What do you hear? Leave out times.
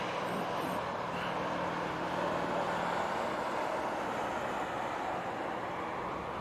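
Union Pacific freight train's four diesel locomotives approaching: a steady engine drone and rumble that grows steadily louder as they draw near.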